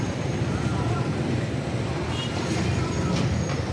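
Steady rumble of road traffic, with faint voices of people talking in the background.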